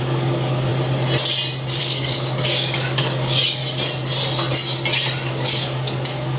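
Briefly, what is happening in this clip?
Metal ladle clinking and scraping against a wok as hot oil is swirled around, over a steady low hum.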